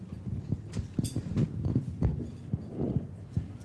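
A scatter of small knocks and clinks, with one louder, deeper thump a little after halfway: handling and table noise while a microphone is passed round.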